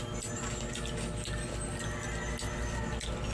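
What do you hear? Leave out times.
A person chewing and eating food off a spoon, with scattered sharp clicks at irregular intervals.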